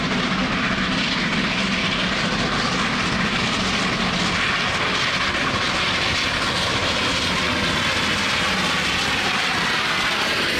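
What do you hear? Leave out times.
Rebuilt Southern Railway Merchant Navy class three-cylinder Pacific steam locomotive working hard up Shap bank with a heavy train, its rapid exhaust beats growing steadily louder as it approaches.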